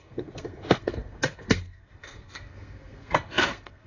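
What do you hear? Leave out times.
Handling clatter from the iMac's loose glass front panel being carried and set aside: a run of light clicks and knocks.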